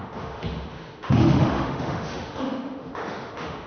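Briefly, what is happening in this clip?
Table tennis rally: the celluloid ball clicking back and forth off the bats and the table at rally pace.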